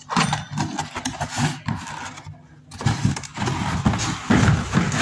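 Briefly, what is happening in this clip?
Cardboard packaging being handled: the box flap is opened and the hammer drill's carton is slid out of its outer packing.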